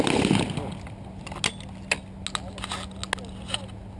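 A single shotgun shot at a thrown clay target just after the start, one sharp loud crack with a short tail. A few lighter sharp clicks and knocks follow over the next few seconds.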